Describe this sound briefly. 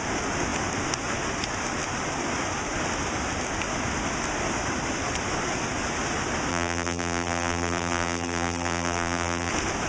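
Fast river rapids rushing over rocks: a steady, unbroken wash of whitewater noise.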